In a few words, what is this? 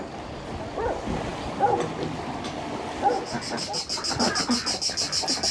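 insect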